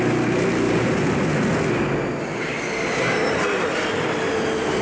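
Poyatos Novabloc concrete block-making machine running through a moulding cycle: a loud, dense mechanical clatter and hum as the mould is filled and compacted, with a humming tone fading out about a second in.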